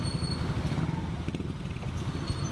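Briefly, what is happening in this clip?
Cruiser motorcycle engine running steadily at low speed in slow traffic, a dense low rumble with a fast pulse. A few short, high-pitched squeaks sound over it.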